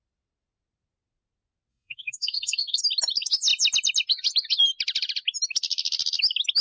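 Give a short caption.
European goldfinch singing: long phrases of rapid, high twittering notes, broken by a few short snatches and silent pauses.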